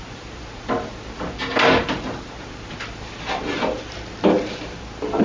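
Clear plastic storage bins handled and set down on a wooden tabletop: a few soft clacks, with one sharp knock about one and a half seconds in.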